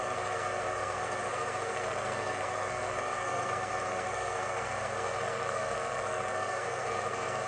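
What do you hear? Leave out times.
8mm cine projector running: a steady mechanical whirr of the motor and film transport.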